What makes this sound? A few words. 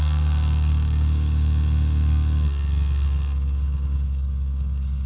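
subwoofer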